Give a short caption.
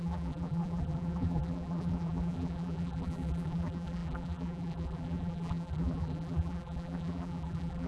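Cabin road noise in a 2018 Honda Accord Sport 1.5 cruising at about 40 mph on a rain-wet road: a steady low rumble of tyres and drivetrain with a fainter hiss from the water on the road.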